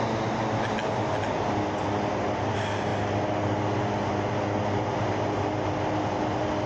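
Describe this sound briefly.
Indoor skydiving vertical wind tunnel running: a loud, steady rush of air driven by its fans, with a steady hum of several held tones underneath.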